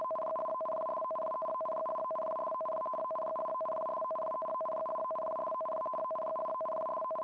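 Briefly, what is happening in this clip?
Japanese emergency warning broadcast (EWS) start signal: a steady data tone that flickers rapidly between two pitches, cutting in suddenly. It is the coded signal that switches on receivers for an emergency warning broadcast.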